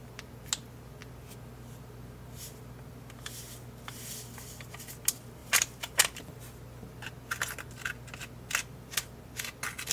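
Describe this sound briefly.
A small plastic spoon stirring and scraping chocolate cream candy mix in a plastic tray.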